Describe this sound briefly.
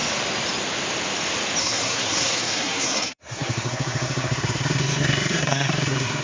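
Muddy floodwater of the swollen Swat River rushing past as a steady noise of water.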